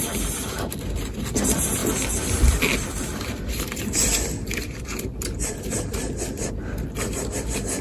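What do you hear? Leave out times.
Cardboard-and-paper model car wash being worked by hand: the gantry and paper brushes rub and scrape over a toy car in an uneven, scratchy rustling.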